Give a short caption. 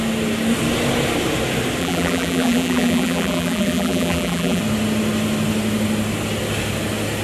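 A car running steadily.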